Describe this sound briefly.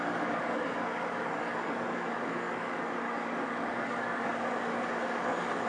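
LABINS Vortex disperser's electric motor running steadily, its stainless shafts churning CMC and water into foam.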